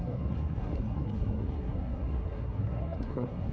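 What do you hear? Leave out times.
Wind rumbling steadily on the microphone in an open field, with faint voices in the background and a few sharp clicks.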